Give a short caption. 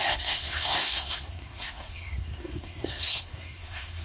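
A few short rustling, scuffing noises.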